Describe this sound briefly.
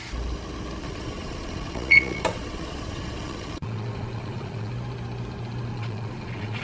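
A metal spoon clinking and scraping against a ceramic baking dish as sauce, rice and vegetables are spooned in and stirred, in clusters of sharp clinks, over a steady low hum.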